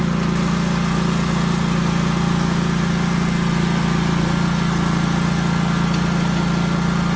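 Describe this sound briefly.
Engine of a vehicle running steadily at an even speed as it is driven along.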